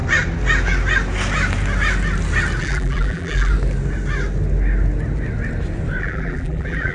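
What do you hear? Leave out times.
Birds calling over and over in the background.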